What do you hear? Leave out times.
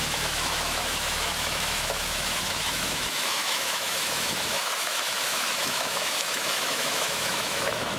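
Water truck's PTO-driven pump spraying water from the rear spray heads onto gravel, a steady hiss, over the low drone of the truck's Caterpillar C7 diesel engine pulling in first gear; the low drone drops out briefly a few times.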